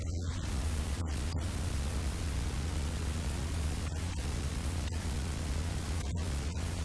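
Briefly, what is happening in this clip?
Steady hiss with a low electrical hum underneath: recording noise with no clear event.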